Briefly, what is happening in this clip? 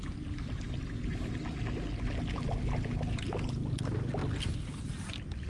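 Low, steady hum of a boat motor running slowly, its pitch drifting up and down, with scattered sharp clicks from the fishing tackle as a lure is cast and retrieved.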